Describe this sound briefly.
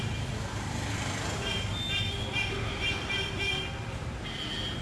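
Street traffic ambience: a steady low engine hum, with vehicle horns tooting on and off and voices in the background.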